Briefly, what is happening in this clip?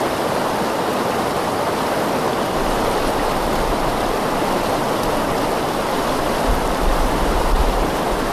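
Eel River water rushing steadily over shallow gravel riffles, an even, unbroken flow sound.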